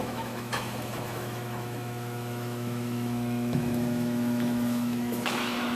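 Steady electrical mains hum, a low tone with several higher overtones, with a few soft knocks and a short rustling noise near the end.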